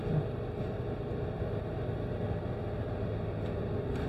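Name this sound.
machine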